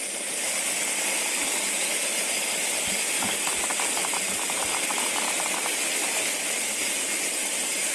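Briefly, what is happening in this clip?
Several Hexbug Bobble Bot vibrating toys buzzing and rattling across a hard kitchen floor as a steady high-pitched rattle.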